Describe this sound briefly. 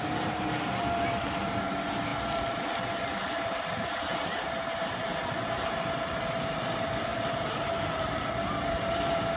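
Boat engine running steadily, with a constant whine over a rumbling wash of noise.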